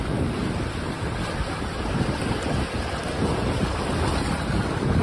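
Small waves breaking against a rock jetty and washing over sandy shallows, a steady surf wash. Wind buffets the microphone with a low, gusting rumble.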